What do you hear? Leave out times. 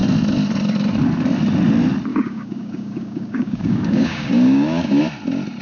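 KTM 300 XC-W two-stroke dirt bike engine with an FMF exhaust, revving up and down under constant throttle changes as it is ridden.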